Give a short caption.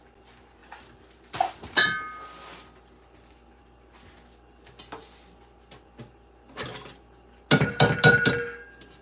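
Dishes being washed in a kitchen sink: scattered clinks and knocks of crockery and utensils, a couple of them ringing briefly.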